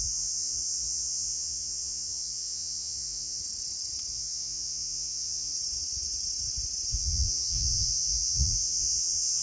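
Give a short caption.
A steady, high-pitched chorus of insects chirring without a break.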